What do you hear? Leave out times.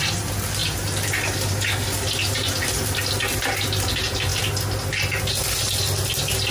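Pork deep-frying in hot oil in a wok, sizzling and crackling as oil is ladled over it, with a few sharper clicks.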